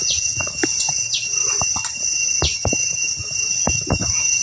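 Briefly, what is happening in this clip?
Steady, high-pitched drone of insects in the trees.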